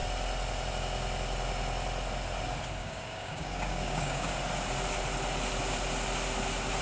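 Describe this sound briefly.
The engine of an amphibious aquatic weed-harvester boat running steadily, with its paddle wheels churning and splashing water.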